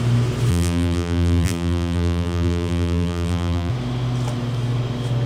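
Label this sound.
lawn mower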